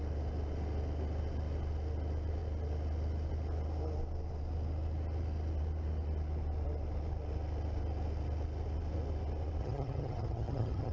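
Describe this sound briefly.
Heavy wind noise rushing over the microphone of a moving motorcycle, with the Triumph Speed Triple's three-cylinder engine running underneath at a steady pace.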